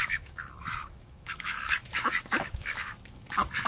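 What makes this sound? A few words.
ducks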